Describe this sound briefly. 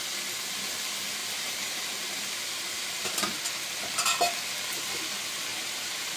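Diced pumpkin with onions and spices sizzling gently in a non-stick pan over low heat, a steady hiss.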